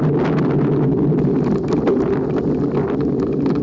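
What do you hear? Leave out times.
Wind buffeting the microphone of a handlebar-mounted camera on a moving bicycle, a loud steady rumble, with scattered small knocks and rattles as the bike rolls over the path.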